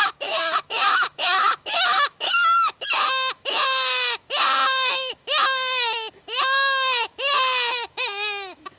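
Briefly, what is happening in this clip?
Mouth-blown predator distress call (the Maineiac Distress Call) imitating a prey animal in distress, blown to lure predators.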